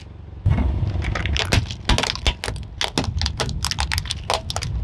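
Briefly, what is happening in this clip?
Hard plastic toys cracking and breaking under a car tyre.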